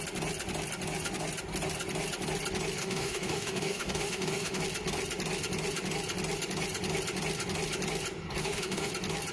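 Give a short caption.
Radial insertion machine running, inserting taped LEDs into a circuit board one after another: a fast, even mechanical clatter over a steady hum.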